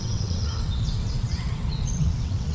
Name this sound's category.
Soundscapes > Nature